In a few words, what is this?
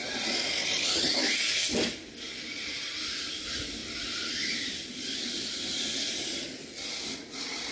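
RC car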